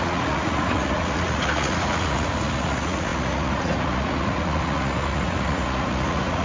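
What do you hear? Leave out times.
Heavy diesel engines of a loaded Mercedes-Benz Actros tipper truck and a Hitachi Zaxis 250LCN excavator running steadily, over a constant hum of motorway traffic.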